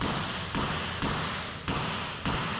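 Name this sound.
revolver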